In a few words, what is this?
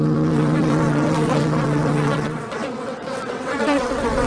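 fly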